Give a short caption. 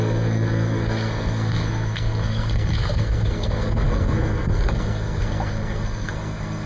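Kayak paddles dipping and dripping in calm water, with a steady low motor hum underneath.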